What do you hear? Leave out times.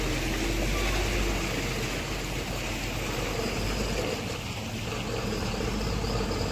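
Diesel engines of heavy goods trucks crawling past at low speed, a steady low rumble that grows louder as a truck comes close.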